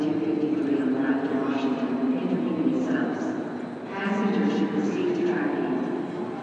Boarding Announcements at Moynihan Train Hall, New York Penn Station.
United States, 15 February 2022